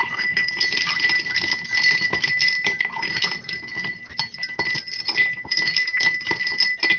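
Ice rattling inside a metal cocktail shaker shaken vigorously by hand: a rapid, uneven run of sharp clinks throughout.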